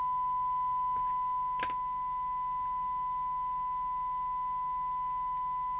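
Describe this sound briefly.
Steady 1 kHz test tone from a Magpie Autoscan 5000 CB radio's receiver audio: the demodulated signal-generator tone used for a SINAD sensitivity check while the detector is re-tuned. Three faint clicks break in.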